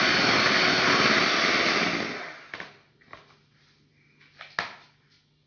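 Electric hand mixer running steadily as it beats a cream mixture, switched off about two seconds in. A few light clicks and knocks follow.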